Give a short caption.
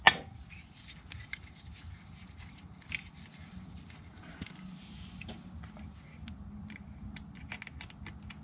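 Scattered metallic clicks and clinks of an Allen wrench and loose screws as the Allen head screws of a Harley-Davidson primary inspection cover are worked out.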